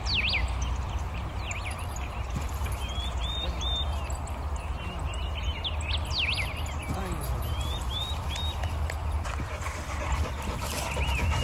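Wind rumbling on the microphone, with short high chirping calls in small groups every second or two.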